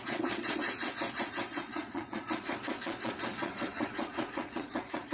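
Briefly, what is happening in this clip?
Jeweller's soldering torch running with a fast, even mechanical pulsing while a bangle joint is soldered.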